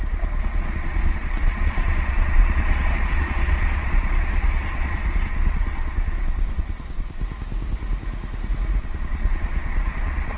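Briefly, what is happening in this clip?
Wind rushing over an action camera's microphone in paragliding flight.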